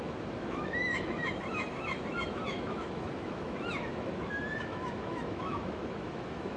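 Gulls calling: a quick run of squawking notes about a second in, then a few drawn-out cries, over steady city traffic noise.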